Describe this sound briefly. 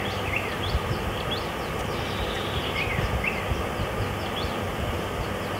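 Outdoor ambience: a steady low rumble with small birds chirping in short, quick high notes throughout.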